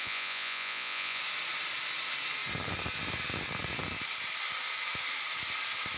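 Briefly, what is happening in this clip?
Angle grinder running with a steady high whine, its disc cutting into a rusted metal toilet mounting bracket.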